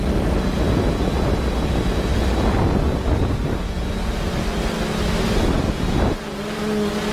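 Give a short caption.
3DR Solo quadcopter's motors and propellers humming in flight, with strong wind gusts buffeting the microphone.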